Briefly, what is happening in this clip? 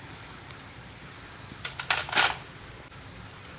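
Paneer being grated with a handheld steel grater over a chilla on a hot tawa, with a light steady crackle of the chilla cooking underneath. A few sharp metallic knocks of the grater against the pan.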